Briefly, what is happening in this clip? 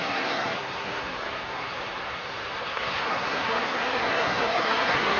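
Small waves breaking and washing up a sandy beach.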